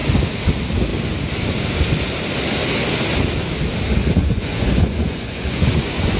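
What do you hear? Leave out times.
Typhoon winds and driving rain, gusting up and easing again, with heavy wind buffeting on the phone's microphone.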